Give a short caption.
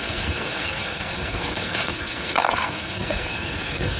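Insects chirping in a steady, evenly pulsing buzz.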